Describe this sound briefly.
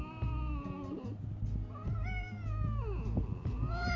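Fox calling: three long, whining calls, each sliding down in pitch. The first is the longest, and the last is short and loudest.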